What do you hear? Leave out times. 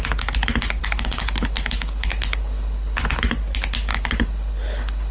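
Fast typing on a Zuoer64 mechanical keyboard fitted with clicky Gray Wood switches.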